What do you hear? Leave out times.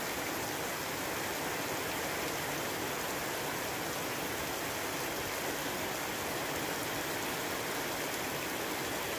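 Heavy tropical rain pouring down steadily, falling off a roof edge and splashing into standing water on the ground.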